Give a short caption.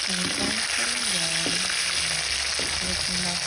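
Longganisa sausages frying in hot oil in a pan: a steady, dense sizzle with many small crackles.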